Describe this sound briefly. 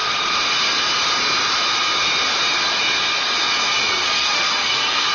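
The Pratt & Whitney J57 turbojet engines of a KC-135A Stratotanker running steadily during a ground engine run. It is a loud, even jet whine made of several steady high tones over a rushing roar.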